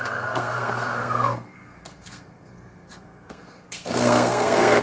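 DeLonghi Magnifica espresso machine's built-in burr grinder running steadily, its pitch dropping as it winds down and stops about one and a half seconds in. A few faint clicks follow, then about four seconds in the machine starts a low hum that lasts about a second.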